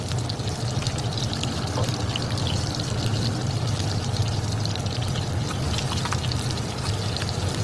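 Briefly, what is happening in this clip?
Pork belly and eggplant frying in oil in a wok: a steady sizzle full of fine crackles and pops, over a low steady hum.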